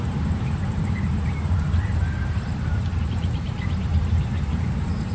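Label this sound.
outdoor ambience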